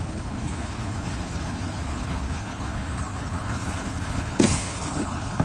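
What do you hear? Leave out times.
Steady low rumble inside a car.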